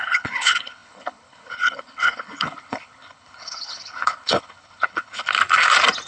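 Food-preparation handling sounds on a wooden table: light taps, knocks and rustles of a bowl and cloth. About five seconds in comes a louder scraping rub of about a second, a wooden cutting board moving on the wooden table.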